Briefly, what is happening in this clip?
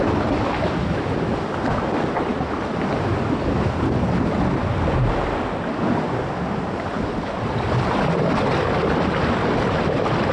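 Sea swell washing and breaking against chalk cliffs and rocks around a paddled sea kayak, with water splashing and wind buffeting the microphone.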